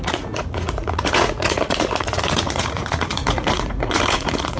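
Plastic wrapper of a Magnum Classic ice cream bar crinkling as hands pick it up and handle it, in a fast, irregular crackle.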